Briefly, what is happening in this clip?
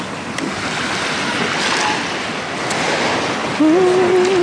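Sea surf washing onto a sandy beach as a steady rush.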